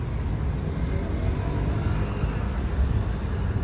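Outdoor street ambience: a steady rumble of road traffic.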